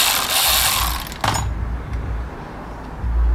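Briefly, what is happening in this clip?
A ratchet run on a clutch pressure plate bolt.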